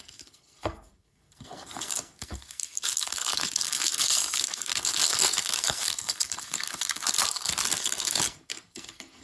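A 1993 Topps baseball card pack's wrapper being torn open and crinkled by hand: after a couple of light clicks, a dense crackling that goes on for about six seconds and stops suddenly.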